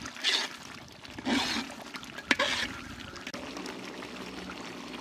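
Thick turkey curry gravy bubbling in a big metal pot, with a few wet glopping stirs of a metal ladle and a sharp clink of the ladle against the pot about two and a half seconds in. After that, a steady fine bubbling.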